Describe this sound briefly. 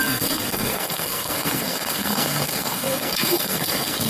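Fire-heated stones hissing and crackling on wet banana leaves over food in a mumu earth oven.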